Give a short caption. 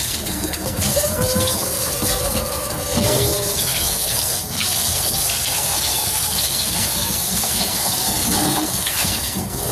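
Garden hose spraying water steadily onto the concrete floor of a pigsty as the pen is washed out.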